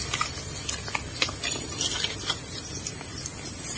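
Light scattered crackles and rustles of dry forest leaf litter and twigs, as someone steps and handles the ground cover while foraging for mushrooms, over a steady high-pitched hiss.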